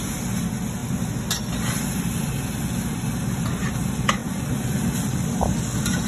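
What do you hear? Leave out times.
Chicken and broccoli sizzling steadily in teriyaki sauce in a stainless steel sauté pan, stirred with a metal slotted spatula that gives a few sharp clicks against the pan.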